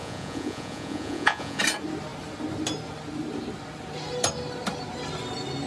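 Sharp metallic clanks and clinks at irregular spacing, about one a second and loudest about one and a half seconds in, as the heavy steel lid and handwheel of a round pressure vessel are worked by hand, over a low steady workshop hum.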